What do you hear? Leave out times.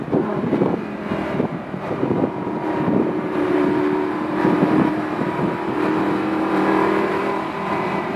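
Supercar engine heard from inside the cabin, pulling at moderate track speed with its pitch slowly rising and falling as the car accelerates and slows through the corners, over steady tyre and road noise.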